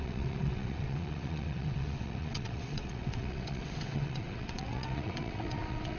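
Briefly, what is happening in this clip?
Vehicle engine and road rumble heard from inside the cab while driving slowly.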